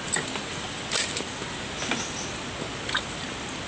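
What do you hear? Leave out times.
Near quiet.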